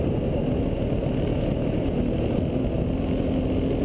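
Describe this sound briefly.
Honda Foreman 500 ATV's single-cylinder engine running steadily while riding along a gravel road, its pitch wavering slightly with the throttle under a constant rush of wind and road noise.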